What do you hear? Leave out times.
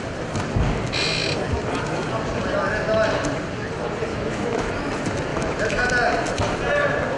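Sports-hall crowd murmur with men shouting now and then, and a few dull thumps from the wrestlers' feet and bodies on the mat as they grapple.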